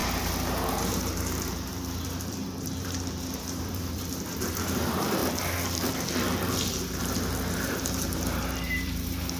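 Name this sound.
hose spray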